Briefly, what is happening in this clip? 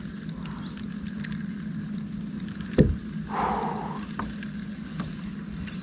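Fishing reel being wound on a kayak to retrieve a crankbait.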